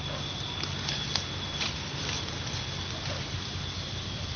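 Footsteps through dry bamboo leaf litter: faint rustling with a few light crackles and snaps, over a steady low rumble.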